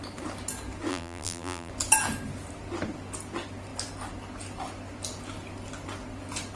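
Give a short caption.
Close-miked eating: a person chewing and biting mouthfuls of flat rice-noodle soup, with short sharp mouth and bite sounds scattered irregularly.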